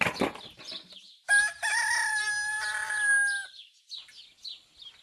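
A rooster crowing once, one long steady call of about two seconds, with small birds chirping in quick, repeated high notes around it.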